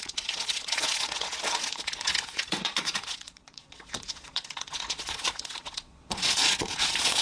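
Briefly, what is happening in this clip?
Parchment paper crinkling and rustling as a sandwich is folded and wrapped in it by hand.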